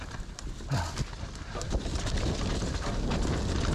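Mountain bike clattering and rattling over a rough, rooty, leaf-strewn dirt trail at speed: a stream of knocks from the bike over a low tyre rumble, with wind on the microphone. A short grunt about a second in.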